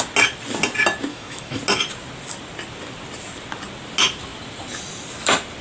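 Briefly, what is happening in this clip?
Metal spoon clinking and scraping against a ceramic bowl of fried noodles, in scattered sharp taps.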